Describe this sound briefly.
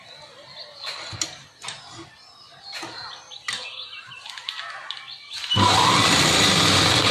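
Sewing machine stitching a folded fabric strap.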